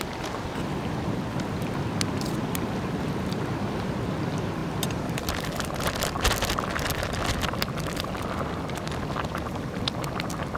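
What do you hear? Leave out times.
Camp cooking on a backpacking gas stove.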